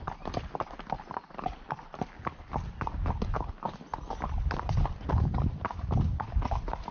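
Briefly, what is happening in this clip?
Horse hooves clip-clopping on a wet tarmac lane, a steady run of hoof strikes.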